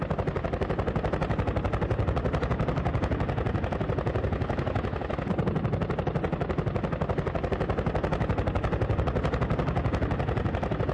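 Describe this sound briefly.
CH-47 Chinook tandem-rotor helicopter running, its rotor blades beating in a fast, steady, even chop.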